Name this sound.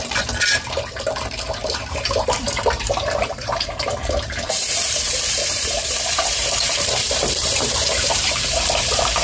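frying garlic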